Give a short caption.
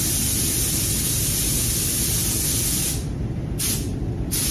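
Tuba TH101AG gravity-feed paint spray gun spraying clear coat: a steady hiss of compressed air atomising the clear.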